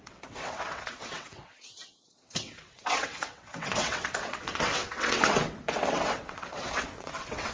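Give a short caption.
Footsteps crunching over rubble, grit and broken plaster on a concrete floor, an irregular run of steps.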